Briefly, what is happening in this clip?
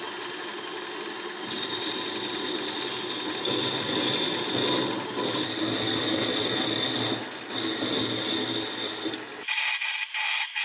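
Small bench metal lathe running while the cutting tool bores a metal part, a steady grinding noise with a thin high whine during the cut.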